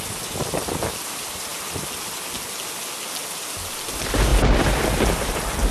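Rain falling steadily, then about four seconds in a loud, deep rumble of thunder comes in over it.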